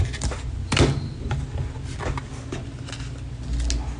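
Trading cards and a plastic card sleeve being handled: soft rustling and light taps, with one sharper click about a second in.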